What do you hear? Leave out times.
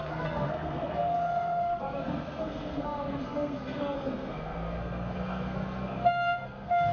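Banger van engines running and revving at low speed.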